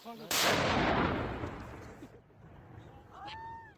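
A single loud explosion about half a second in, a shell blowing up close by, its rumble dying away over about two seconds. Near the end comes a short high call that rises and falls.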